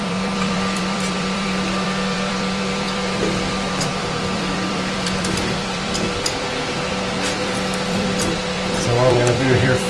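Steady fan hum, a low drone with a few fainter higher tones, under faint clicks and rustles of wires being handled now and then.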